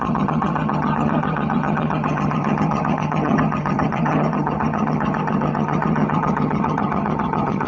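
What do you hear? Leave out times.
Old tractor engine idling steadily with an even, rapid firing beat. A few sharp knocks stand out over it.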